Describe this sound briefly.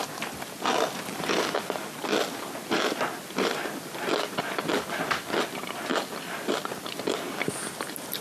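A person chewing and biting fries and breaded schnitzel close to the microphone.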